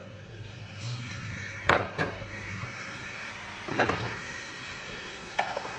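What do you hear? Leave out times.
Hard plastic clatter and knocks as a food processor is loaded and put together: beetroot cubes dropped into its plastic bowl, and the lid and parts clicked into place.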